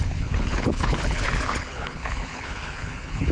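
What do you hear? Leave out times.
Mountain bike riding fast down a dirt and rock trail, with wind buffeting the camera microphone as a steady low rumble. Tyres roll over dirt and rock, and the bike knocks and rattles over the bumps.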